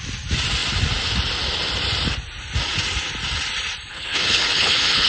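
A ground fountain firework hissing steadily as it sprays sparks, with wind rumbling on the microphone. The hiss dips out briefly three times.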